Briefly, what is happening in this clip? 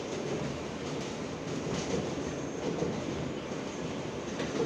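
R143 subway car running at speed along elevated track, heard from inside the car: a steady rumble of wheels on rail, with occasional clacks over rail joints.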